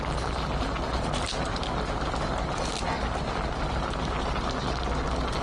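Soup boiling in a stainless steel pot on a gas stove: a steady bubbling hiss over a low hum. A few sharp clicks come at about a second and a half and three seconds in.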